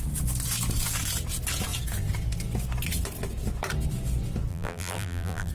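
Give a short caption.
A Kinder Surprise egg being unwrapped and opened by hand: crinkling foil and a quick run of sharp clicks and snaps, ending with the orange plastic toy capsule being prised open.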